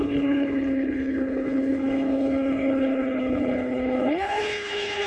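Sport bike engine revved and held at high revs, a steady high-pitched drone, then climbing quickly to a higher, held pitch about four seconds in.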